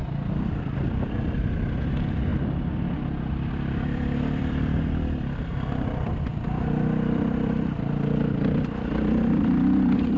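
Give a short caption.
Dirt bike engine running hard while riding a single-track trail, its pitch rising and falling with the throttle and easing off briefly a few times.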